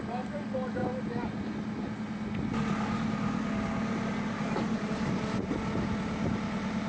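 JCB backhoe loader's diesel engine running steadily, growing louder about two seconds in, with a few short clunks as the bucket works among the rocks.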